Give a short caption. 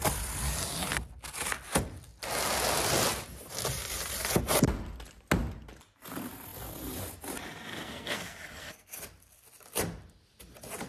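Unpacking a stacked washer-dryer: a utility knife slitting and tearing a cardboard carton, packing pieces being pulled away, and scattered thunks and knocks as the heavy appliance is handled and tipped on a concrete floor. The noises come in irregular bursts with short pauses between them.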